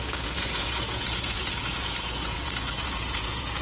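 Linguiça sausage and beef steak frying in a nonstick pan: a quiet, steady sizzle of the fat with small scattered crackles and pops.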